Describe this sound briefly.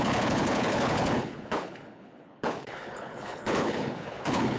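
Fully automatic fire from a stockless HK-pattern machine gun.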